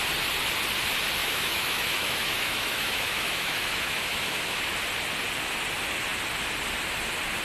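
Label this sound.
waterfall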